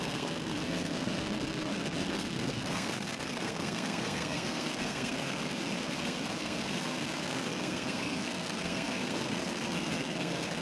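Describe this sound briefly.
Steady rush of wind over the microphone of a handlebar-mounted camera on a road bicycle riding at speed.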